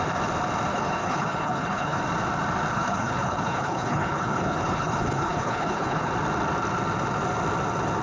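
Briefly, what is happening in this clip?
Metal lathe running at a steady pitch while a welding arc burns inside the bearing bore of a truck wheel hub turning in the chuck. This is build-up welding of the worn bearing housing, to be machined back to size afterwards.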